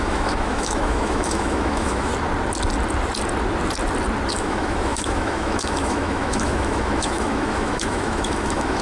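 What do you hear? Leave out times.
Close-miked eating sounds.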